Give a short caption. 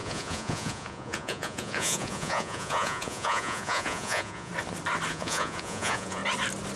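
Staffordshire bull terrier puppy panting as it plays with a ball, amid a steady run of irregular sharp clicks and knocks.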